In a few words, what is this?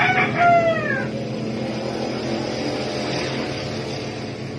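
rooster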